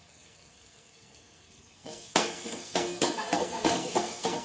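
A steel spoon knocks and scrapes soaked flattened rice (poha) off a stainless steel plate into a hot pan, the plate ringing at each stroke, several strokes a second. Under it the tempering in the pan sizzles. The scraping starts about two seconds in, after a quiet start.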